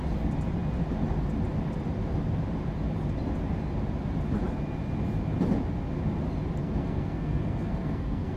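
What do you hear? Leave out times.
Cab-car running noise from inside a JR West 223 series 0 electric multiple unit (motor car with Toshiba GTO VVVF traction equipment) travelling at speed: a steady rumble of wheels and running gear on the rails. A few sharp clicks and faint, brief high tones come and go.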